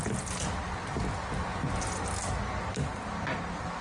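Basting brush dabbing melted butter onto raw haddock fillets and dipping into a small bowl of butter: soft wet squishing and scraping, with scattered light taps and two sharp clicks about three seconds in.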